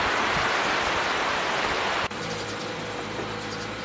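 Steady, even outdoor background hiss, cutting abruptly about two seconds in to a quieter background with a faint steady hum.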